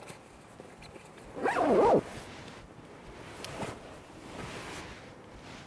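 A zipper is pulled once in a single quick stroke about two seconds in, building and then stopping abruptly; fainter rustling follows.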